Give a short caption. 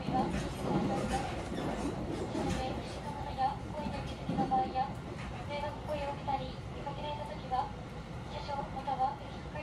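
Running noise of a JR Tokaido Line rapid train heard from inside the passenger car: a steady low rumble.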